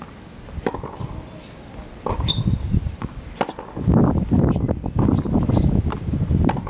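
Tennis ball struck by racquets and bouncing on a hard court during a baseline rally: sharp pops roughly every second. From a little past halfway, a loud low rumble covers much of it.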